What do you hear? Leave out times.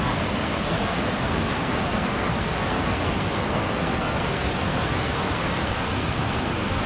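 Waterfall rushing, a steady even roar of falling water with no change in level.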